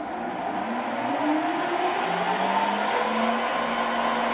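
Grizzly G0602 lathe's motor and spindle speeding up as the speed knob is turned, its whine rising in pitch and then holding steady about three seconds in, near 850 RPM, the top speed for this pulley setting.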